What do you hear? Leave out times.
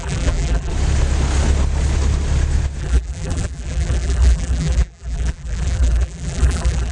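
Engine of a passenger vehicle heard from inside its cabin while driving.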